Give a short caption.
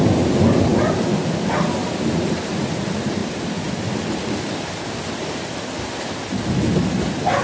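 Steady rain with thunder rumbling.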